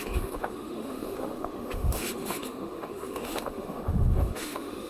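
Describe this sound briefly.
Backpacking canister stove burner running steadily under a cooking pot, with a metal spoon scraping and ticking against the pot as it stirs.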